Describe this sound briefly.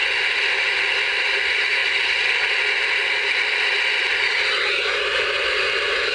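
Radio receiver's speaker giving out steady, loud open-squelch static hiss with no signal on the channel.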